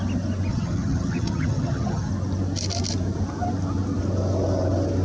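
Outdoor ambience: a steady low hum, with a few faint short bird calls and a brief scratchy burst about two and a half seconds in.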